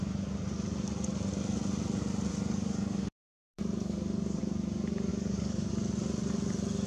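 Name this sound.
engine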